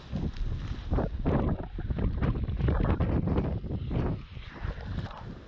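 Wind buffeting the microphone in a dense low rumble, mixed with frequent rustles and knocks from the fish and landing net being handled.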